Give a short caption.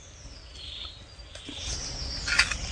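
Crisp snaps, cracks and rustles from bamboo shoots being handled and stripped by hand.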